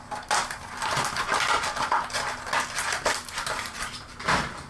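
Light clicks, taps and rustling of trading cards and packaging being handled, with a few sharper clicks, the loudest about half a second in and near the end.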